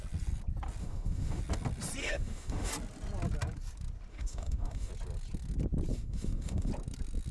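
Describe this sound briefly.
Fishing reel being cranked with mechanical ticking as a hooked muskie is reeled in, over heavy wind rumble on the microphone.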